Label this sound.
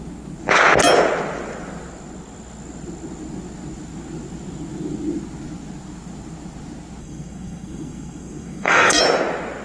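steel target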